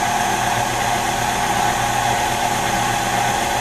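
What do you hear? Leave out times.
KitchenAid stand mixer running steadily, its motor whirring as it beats thick brownie batter with flour being mixed in.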